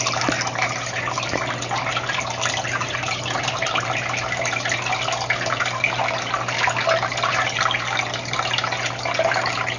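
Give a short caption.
Water trickling and bubbling in a goldfish fry tank, a steady fizzing crackle with small scattered ticks.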